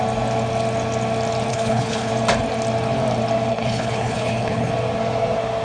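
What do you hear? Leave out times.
Hot oil sizzling steadily in a frying pan around a Takis-coated mozzarella stick as it fries, over a steady hum.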